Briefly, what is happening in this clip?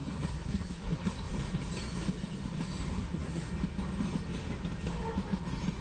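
Freight train cars rolling steadily past a grade crossing: a loud, continuous low rumble with rapid clicking of the wheels over the rail joints.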